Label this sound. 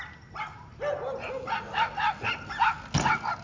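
dog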